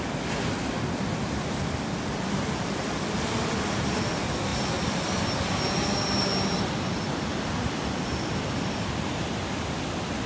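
Surf breaking with a steady rush of noise. From about three and a half seconds in, a faint high whine of a DJI Phantom 4 quadcopter's propellers joins it as the drone hovers low to be caught by hand, and it stops about eight and a half seconds in.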